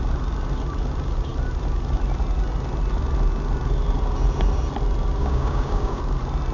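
Car driving, its engine and road rumble picked up loud and heavy by a dashcam microphone inside the cabin, with two faint clicks a little after halfway.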